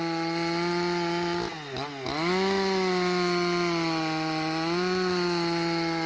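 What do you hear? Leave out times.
Husqvarna 281 XP two-stroke chainsaw at full throttle, ripping a log lengthwise into planks.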